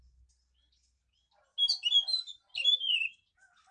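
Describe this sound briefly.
Caged scaly thrush (anis macan) singing.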